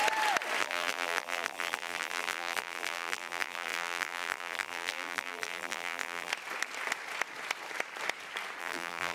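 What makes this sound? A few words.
audience applause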